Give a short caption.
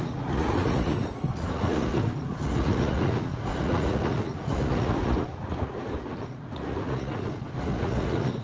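A JR E217 series electric train passes close by.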